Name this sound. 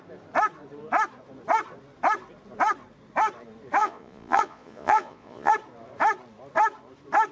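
dog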